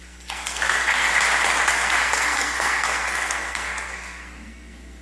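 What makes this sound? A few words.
crowd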